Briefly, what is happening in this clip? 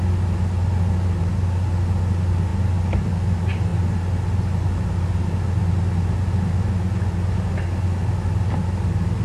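Steady low hum from the recording equipment, with a few faint ticks.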